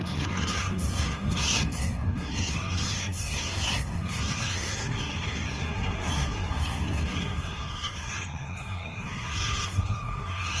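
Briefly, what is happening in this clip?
A small electric RC rock crawler's motor and gears whining steadily as it climbs over granite rocks, with scattered clicks and scrapes of its tires on the stone.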